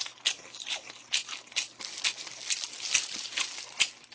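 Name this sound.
eating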